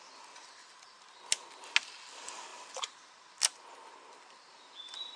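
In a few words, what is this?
clicks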